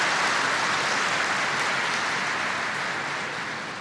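A large audience applauding steadily, fading away near the end.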